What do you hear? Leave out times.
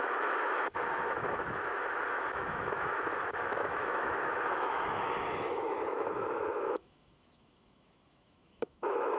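Static hiss from the Johnson Messenger 130A CB radio's speaker while it receives no stations: the bands are dead.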